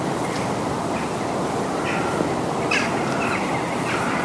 Schlosspark Herten, Lieferantenzufahrt zur LWL-Klinik - Vogelgezwitscher im Schlosspark Herten
Birds chirping on a mild February evening in the park of Herten, Germany. Recorded with my iPhone 5.
Herten, Germany